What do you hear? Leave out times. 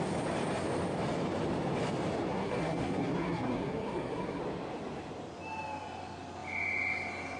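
Long freight train of container and tank wagons passing at speed on an elevated track: a loud, steady rumble with a quick clatter of wheels over rail joints.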